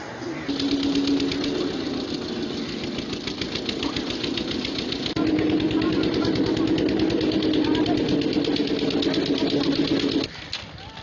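A small engine running steadily with a rapid, even knock of roughly a dozen beats a second. It gets louder about five seconds in and cuts off suddenly near the end.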